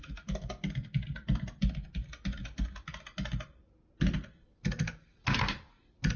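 Keychron K3 low-profile mechanical keyboard with red linear switches being typed on. For about four seconds there are quick quiet key strokes, about eight a second. Then, after a short pause, single key presses come about twice a second.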